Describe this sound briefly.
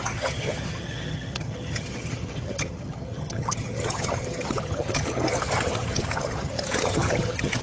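Handling noise on a handheld phone's microphone: scattered clicks and rubbing.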